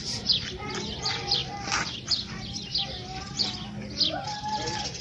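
Small birds chirping: a steady stream of short, high, downward-sliding chirps, several a second.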